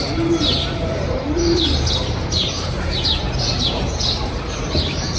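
Small birds chirping, short high notes that slide downward, about two a second. Two brief low notes sound in the first two seconds.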